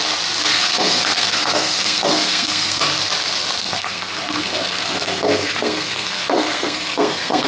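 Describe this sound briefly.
Green chillies and curry leaves sizzling in hot oil in a metal kadai, a tempering with peanuts and dal.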